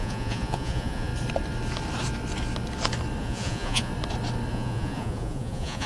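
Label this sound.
machine hum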